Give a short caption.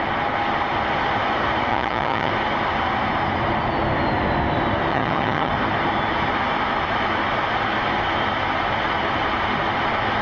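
Steady, unbroken jet engine and rushing airflow noise heard inside a fighter jet's cockpit.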